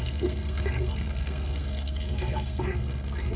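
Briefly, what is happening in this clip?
Water from a hose running into a pop-up camper's fresh-water holding tank through its fill inlet, with small irregular drips and splashes.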